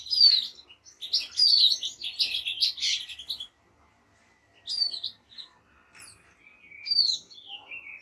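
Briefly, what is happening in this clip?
A chorus of finches, a European goldfinch among them, with greenfinch and siskin, twittering and chirping in quick high bursts of notes.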